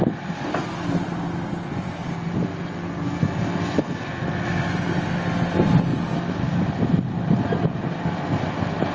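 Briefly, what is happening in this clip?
Komatsu PC400LC-7 excavator's six-cylinder turbo diesel engine running, its level swelling and easing, with a thin high whine that rises and falls in pitch.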